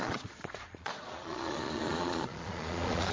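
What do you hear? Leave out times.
Skateboard wheels rolling on concrete and asphalt, a steady rough rolling noise that drops out and comes back a few times, broken by several sharp clacks of the board popping and landing.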